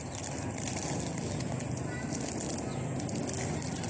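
Steady low rumble of outdoor background noise, with faint crinkles from a plastic bag held near the microphone and a brief faint bird chirp about two seconds in.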